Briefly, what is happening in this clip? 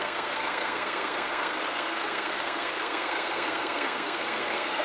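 A vehicle engine running steadily under a constant, even hiss-like noise.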